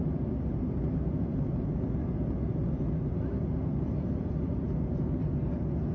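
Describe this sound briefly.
Steady low roar of airliner cabin noise, the jet engines and airflow heard from inside the passenger cabin.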